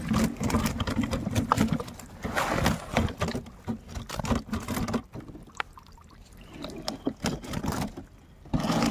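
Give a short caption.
Water splashing and sloshing with irregular knocks and handling noise.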